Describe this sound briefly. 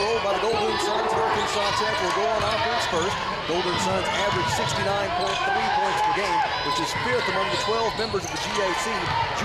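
A basketball bouncing on a hardwood gym court during play, with players' and spectators' voices in the hall.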